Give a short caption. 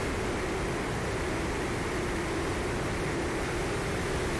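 Electric motor and propeller of a fixed-wing FPV plane running steadily at cruise, heard through the onboard camera, with a constant mid-pitched drone over loud wind rush.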